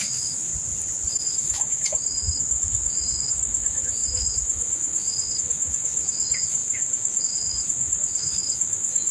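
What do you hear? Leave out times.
Insect chorus: a steady high-pitched buzz pulsing rapidly.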